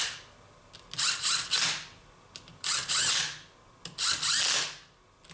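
A workshop tool run in repeated short bursts, about six of them, each half a second to a second long, with short pauses between.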